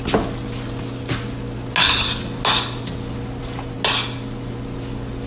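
Serving spoon scraping and clinking against a stainless steel pan as sesame chicken is scooped out. There are several separate clinks, the loudest near the middle, over a steady low hum.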